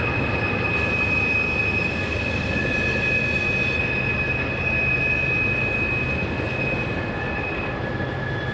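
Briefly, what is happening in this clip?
Union Pacific freight train of tank cars rolling through a curve.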